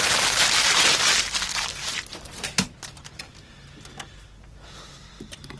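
A sheet of paper crumpled in the hands: loud rustling for about two seconds that dies away, then a few faint rustles and a sharp click near the middle.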